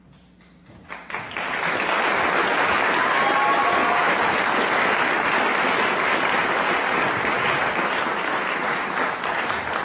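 Audience applauding, swelling quickly about half a second in and holding steady.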